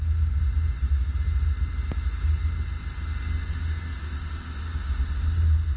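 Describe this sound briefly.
DAF LF55 tipper truck's diesel engine running steadily at idle while the hydraulic tipping body is lowered.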